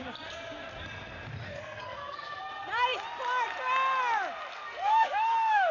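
Basketball shoes squeaking on a hardwood gym floor: several loud, sharp squeaks in the last three seconds, each a quick rise and fall in pitch. Under them are the ball's dribbling and the murmur of the gym.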